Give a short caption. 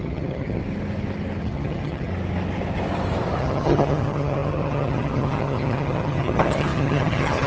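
Heavy diesel machinery, an excavator and a dump truck, running steadily, with wind buffeting the microphone. A few sharp clanks break through.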